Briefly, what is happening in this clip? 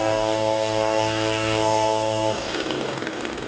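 Echo 225 string trimmer's two-stroke engine running after a new carburetor and spark plug.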